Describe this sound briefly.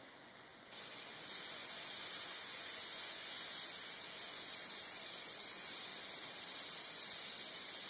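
Steady high-pitched buzzing hiss of night insects.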